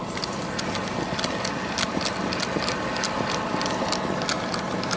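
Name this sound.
fishing reel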